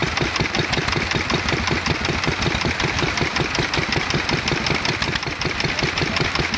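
Small vintage stationary engine running steadily, its exhaust giving a rapid, even beat with no change in speed.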